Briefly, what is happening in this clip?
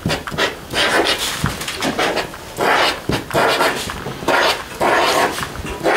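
A marker pen writing on paper: short, irregular scratchy strokes as letters are written out one after another.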